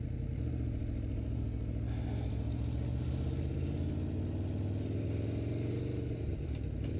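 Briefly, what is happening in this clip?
Aprilia Tuono V4 1100 Factory's V4 engine running under way through its factory exhaust.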